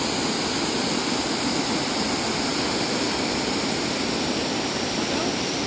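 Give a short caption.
Water of a small waterfall and swollen, muddy stream rushing over rocks: a steady, unbroken rush of noise at a constant level.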